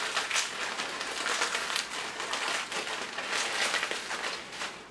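Graham crackers being crushed by hand inside a plastic zip-top bag: continuous crackling of breaking crackers and crinkling plastic.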